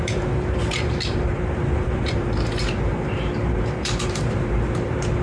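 Light plastic clicks and rattles, scattered irregularly, as a Beyblade top is handled and fitted onto its plastic launcher, set up for a left-spin top.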